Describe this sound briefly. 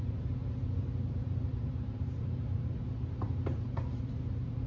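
A steady low mechanical hum.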